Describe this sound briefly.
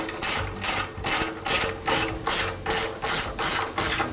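Socket ratchet wrench ratcheting in quick, regular strokes as screws are driven to secure a chop saw base to its cutter head.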